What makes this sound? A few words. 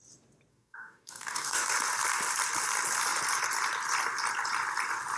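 applause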